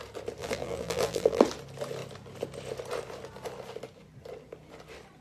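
Hair being gathered and smoothed up by hand close to the microphone: an irregular crackly rustling with one sharper click about one and a half seconds in.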